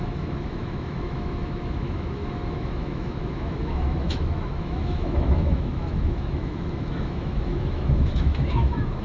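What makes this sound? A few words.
train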